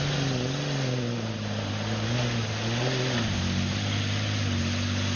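Engine of a lifted Toyota Land Cruiser Prado working hard in mud, its note sagging and wavering under load. The pitch lifts briefly about two and a half seconds in, then drops lower.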